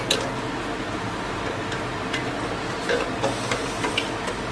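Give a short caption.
Irregular light metal clicks and taps as a motorcycle oil tank is worked into place by hand and its mounting nuts and bolts are fitted, over a steady low hum.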